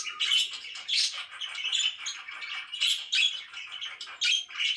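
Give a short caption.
A small flock of pet budgerigars chattering and chirping nonstop, with many sharp, high calls over the continuous warble.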